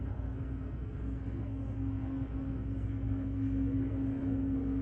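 Steady hum of a Boeing 737 MAX 8 parked at the gate, with a low rumble under a held mid-low tone that grows slightly louder toward the end.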